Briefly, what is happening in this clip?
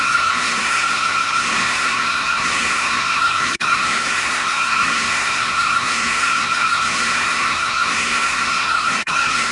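Emergency alert system style alarm: a loud, harsh, steady screeching tone with a regular pulse running through it.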